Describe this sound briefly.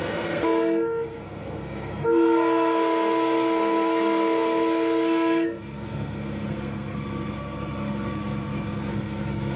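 Diesel locomotive's chime horn sounding a short blast.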